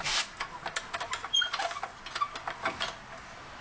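Hydraulic floor jack being worked under a car's rear suspension arm: an irregular run of clicks and knocks with one short squeak about one and a half seconds in, as the arm is raised to compress the new coil spring.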